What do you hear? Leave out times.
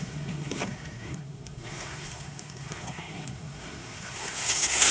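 Sheet-metal access panel of a packaged HVAC unit being handled and fitted into place: a few light clicks and taps.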